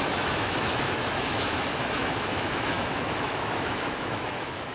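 Long freight train's wagons rumbling along the rails as the train moves away, with faint clicking of wheels over rail joints; the sound dies away near the end.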